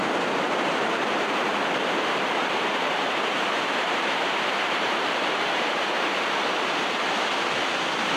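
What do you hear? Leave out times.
Calm ocean waves breaking and washing up on the beach as a steady surf hiss.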